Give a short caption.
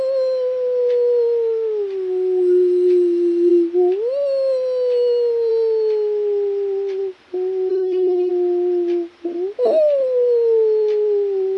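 Long, wailing howls.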